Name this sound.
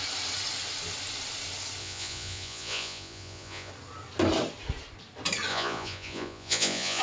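water pouring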